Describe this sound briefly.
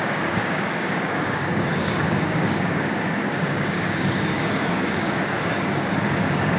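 Airbus A320 jet engines heard from a distance on final approach and landing.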